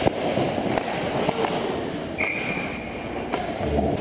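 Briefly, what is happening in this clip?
Ice hockey play: skate blades scraping on the ice, with sharp clacks of sticks and pucks every so often.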